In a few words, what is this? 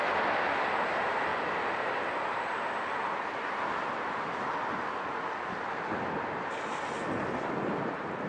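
jet airliner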